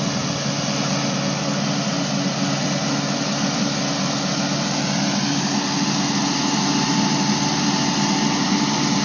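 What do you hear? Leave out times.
Aebi TP450 transporter's diesel engine working steadily under load as it climbs a steep meadow pulling a loaded hay loader wagon.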